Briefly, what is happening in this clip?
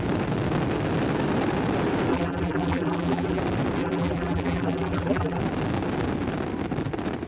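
Fireworks finale: a dense, continuous barrage of aerial shell bursts, many reports overlapping into one long rumbling crackle.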